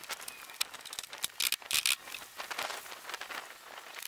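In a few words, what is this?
circular saw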